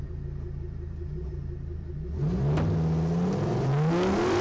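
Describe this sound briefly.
Audi RS6 twin-turbo V10 in a VW Golf, heard from inside the cabin. It runs at low revs with a few rises and falls in pitch.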